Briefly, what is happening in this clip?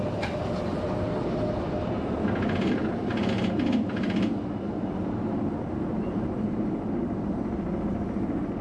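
Roller coaster car being carried up its lift.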